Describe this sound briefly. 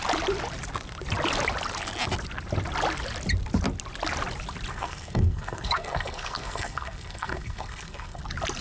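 Kayak paddling: the paddle blades dipping and splashing in choppy water, with water lapping at the hull.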